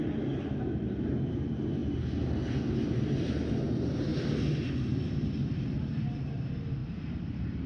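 Boeing 737-500 airliner's twin turbofan engines at takeoff power, a steady loud rumble as the jet rolls down the runway and lifts off.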